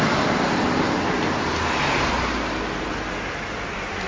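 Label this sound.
siren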